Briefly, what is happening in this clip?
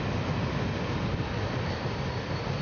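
Freight cars of a long train rolling past.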